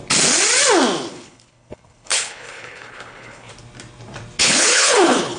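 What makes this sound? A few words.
impact wrench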